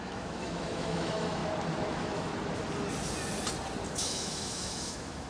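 Gas flame burning with a steady rushing rumble, with two loud bursts of hissing gas about three and four seconds in as the green flame grows.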